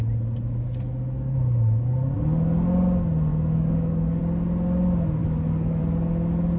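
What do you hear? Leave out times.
Supercharged 6.2-litre V8 of a 2019 Corvette Z06, heard from inside the cabin: a steady low idle rumble while it waits in traffic.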